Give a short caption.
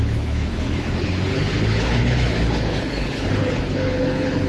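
A motor vehicle passing by.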